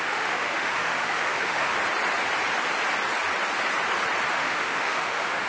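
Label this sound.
audience applause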